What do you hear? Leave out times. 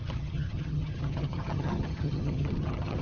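Wind buffeting the camera microphone during a fast ride on a Scott Genius mountain bike over a dry dirt trail. The tyres run over dirt and stones, and the bike gives frequent small clicks and rattles.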